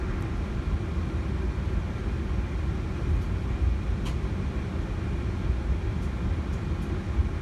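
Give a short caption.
Steady low rumble inside the cockpit of an Airbus A321neo as it taxis, its engines at idle, with a few faint clicks.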